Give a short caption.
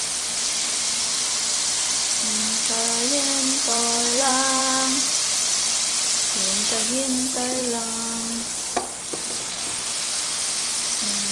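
French fries deep-frying in hot oil in the basket of an electric deep fryer: a steady, dense sizzle.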